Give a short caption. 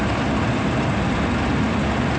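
Single-engine light aircraft's engine and propeller running steadily, heard from inside the cabin on approach to land.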